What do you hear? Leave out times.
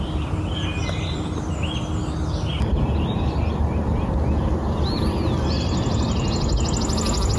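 Wild birds chirping and calling in short, repeated notes over a low steady rumble.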